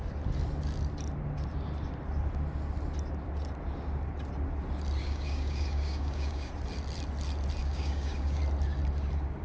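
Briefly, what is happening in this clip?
A steady low engine rumble, like passing motor traffic, whose pitch drifts up and down, with scattered small clicks over it.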